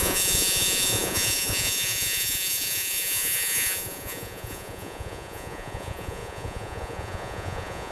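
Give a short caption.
Freight train tank cars rolling past on steel rails with a heavy rumble.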